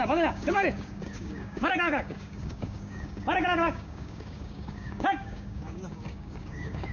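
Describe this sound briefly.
Short loud vocal calls, about seven at irregular intervals, each arching up and down in pitch.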